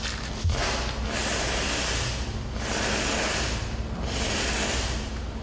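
A person breathing heavily, in five long, even breaths of about a second each. A short low thud comes about half a second in.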